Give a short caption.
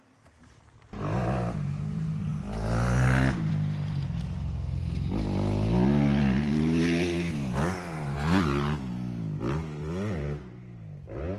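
Suzuki RM-Z250 motocross bike engine revving up and falling off again and again as the rider accelerates and backs off around the dirt track.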